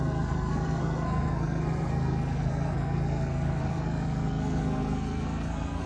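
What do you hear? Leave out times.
Diesel engines of an asphalt paver and a double-drum roller running steadily.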